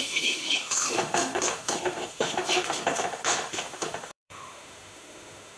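Metal spoon scraping and clinking against a steel kadai while stirring frying onions and chillies, a quick run of clicks and scrapes. It cuts off about four seconds in, leaving a faint steady hiss.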